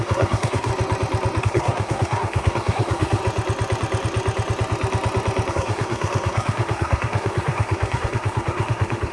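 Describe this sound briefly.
Jialing 125 cc single-cylinder air-cooled engine of a Star X125III motorcycle idling steadily with even firing pulses while being soaked with water.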